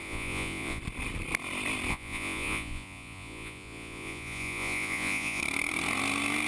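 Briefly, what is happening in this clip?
Dirt bike engine revving up and down over and over as it is ridden along a rough trail, with occasional sharp knocks and rattles from the bike over bumps.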